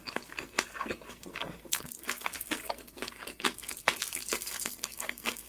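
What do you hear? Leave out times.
Close-miked eating sounds: biting and chewing a crispy hash brown topped with sticky, cheese-sauced mi goreng noodles. Dense wet mouth clicks and crunches.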